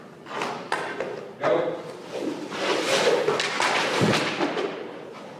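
Hockey skates scraping and cutting on rink ice, with scattered knocks and thuds from sticks, puck and goalie pads during a goalie drill; a longer scraping rush comes in the middle.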